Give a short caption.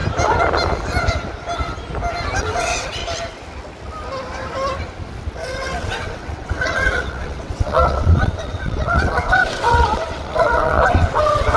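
A flock of Canada geese honking, many calls overlapping.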